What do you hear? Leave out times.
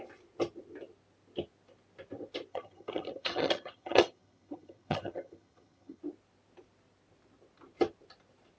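Honda MT5 gearbox gears and shafts being handled and fitted into the crankcase half: irregular metal clicks, clinks and knocks.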